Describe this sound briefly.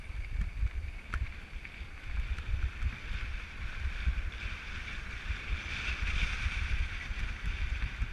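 Wind buffeting a moving microphone in an uneven low rumble.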